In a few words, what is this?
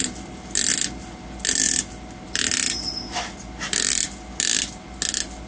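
watch bezel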